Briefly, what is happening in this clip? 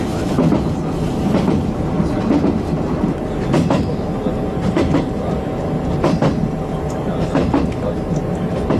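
Diesel passenger train running at speed, heard from inside the carriage: a steady rumble and hum.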